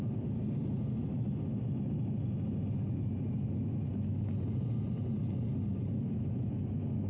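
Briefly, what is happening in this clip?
Steady drone of an airliner's engines and rushing air, heard inside the passenger cabin in flight, with a low even hum.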